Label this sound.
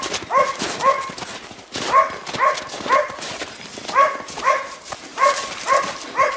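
dog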